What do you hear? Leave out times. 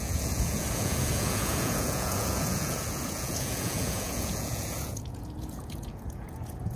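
Water spray hissing steadily onto a car's fabric soft top proofed with Fabsil Gold.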